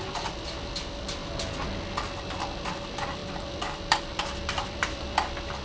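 A computer mouse being brushed and handled: light, irregular plastic clicks and ticks from a small brush working around its grooves, coming faster and louder in the second half. A faint steady hum lies underneath.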